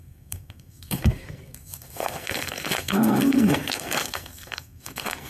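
Clear plastic zip-top bags crinkling and rustling as hands dig through them, busiest in the second half, with one sharp knock a little before one and a half seconds in.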